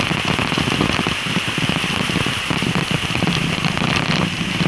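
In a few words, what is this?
car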